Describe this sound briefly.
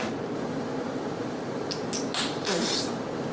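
Mouth noises from chewing gum: a few short wet clicks and smacks.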